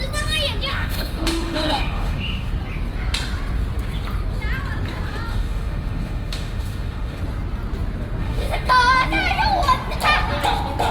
石雕公園, 板橋區, New Taipei City - Many elderly and children
Many elderly and children, in the Park